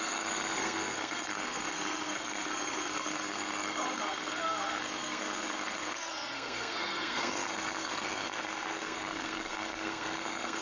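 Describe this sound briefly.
Old Dyson vacuum cleaner's brushed motor running with a steady high whine.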